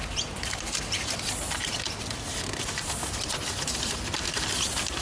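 Irregular rustling and small crackling clicks from something being handled in the hands, over a low steady rumble.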